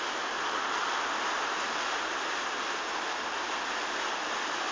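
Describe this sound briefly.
Water pouring and churning into the bottom of a deep brick canal lock chamber, a steady unbroken rush. The lock is being filled through its open paddles.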